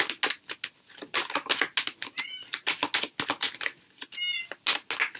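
Tarot deck being shuffled by hand, an irregular patter of card clicks, while a cat gives two short, high meows, about two and a half and four seconds in, wanting into the room.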